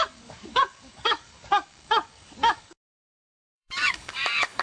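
Monkey calls: a run of short, pitched cries about two a second, then after a pause of about a second a burst of rapid, high chattering.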